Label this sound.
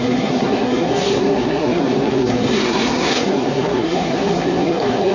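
hand plane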